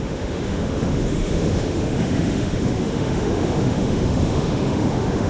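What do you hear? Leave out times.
Ocean surf washing onto a beach, with wind rumbling on the microphone: a steady rushing noise.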